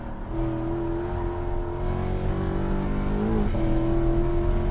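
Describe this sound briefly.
Lexus IS F's 5.0-litre V8 at full throttle, heard inside the cabin, revving up through the gears.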